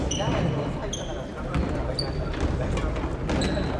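Court shoes squeaking on a wooden gym floor, several short high squeaks, mixed with sharp hits of rackets on shuttlecocks, over a murmur of voices.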